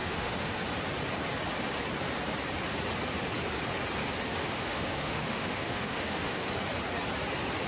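Waterfall pouring over rocks: a steady, unbroken rush of falling water.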